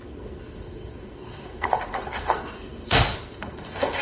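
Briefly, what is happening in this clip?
Chef's knife cutting through a raw chicken breast on a plastic cutting board: scattered light scrapes and clicks of the blade.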